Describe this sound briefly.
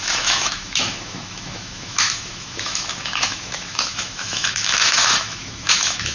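Plastic snack wrappers crinkling as they are opened and handled, in irregular bursts with short pauses.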